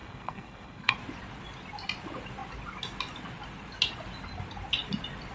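Plastic 3x3 Rubik's cube being turned by hand: faint, irregular clicks as its layers are twisted and snap into line, about eight in all.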